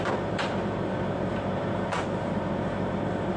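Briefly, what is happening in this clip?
Epson L4160 ink-tank printer busy with an internal cycle.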